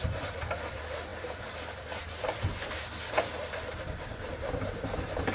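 Damp microfiber cleaning cloth scrubbed back and forth across the inside of a microwave door, a steady rubbing hiss.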